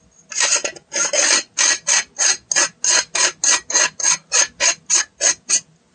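Metal screw threads scraping as the front metal jacket is turned by hand into the scope clamp's inner threads: a quick, even series of short rasping strokes, about three a second, stopping shortly before the end.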